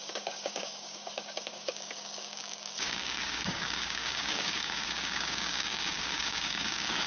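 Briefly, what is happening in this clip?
Chopped tomato and onion sizzling in a small nonstick frying pan on a gas burner while a wooden spatula stirs and scrapes through it, with scattered light knocks of the spatula on the pan.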